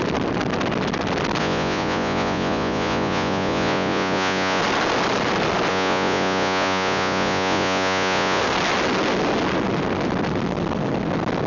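Ski boat running underway: a steady rush of wind on the microphone and water against the hull, with the boat's engine under it, easing slightly near the end.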